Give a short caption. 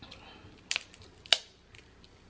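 Snow crab leg shells cracking and snapping as they are broken apart by hand: a few sharp cracks.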